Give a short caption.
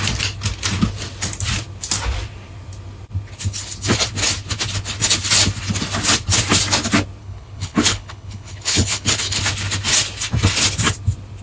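Sharp kitchen knife cutting through a chilled slab of set chocolate over a peanut filling, the hard chocolate crackling under the blade. Faint uneven spells of crackling and scraping, with a few short pauses.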